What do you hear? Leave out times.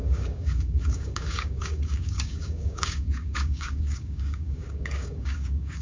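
Metal palette knife scraping, pressing and spreading chunks of frozen acrylic paint, making many small irregular crackling clicks over a low steady hum.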